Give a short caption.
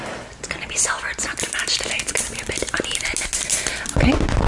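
Long claw-shaped nail covers scratching and tapping very fast close to the microphone.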